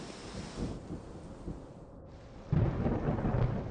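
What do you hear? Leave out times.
Close thunder.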